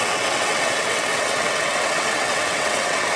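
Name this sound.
propane torch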